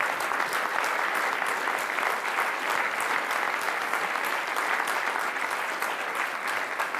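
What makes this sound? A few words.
audience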